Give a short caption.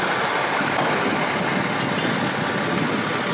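Steady engine and street noise from a dump truck running at the kerb.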